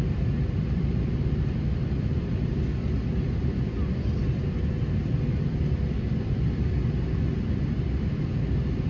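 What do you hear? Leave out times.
Steady cabin noise inside an Airbus A330-200 on descent for landing: a constant low rumble of its engines and the airflow over the fuselage.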